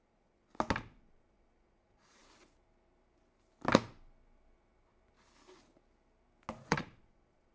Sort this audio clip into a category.
Sound effects > Objects / House appliances